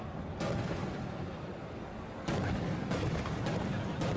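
Aerial firework shells bursting overhead: about five sharp booms over a steady low rumble, the loudest about two and a half seconds in.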